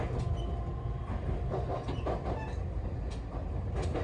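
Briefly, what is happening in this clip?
ET127 series electric train pulling away and speeding up, heard from inside at the coupled end of the car: a slowly rising whine over a rumble that grows louder, with sharp clacks of the wheels over rail joints coming faster later on.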